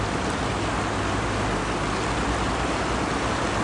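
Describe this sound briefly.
Steady rush of a fast, shallow river flowing over stones.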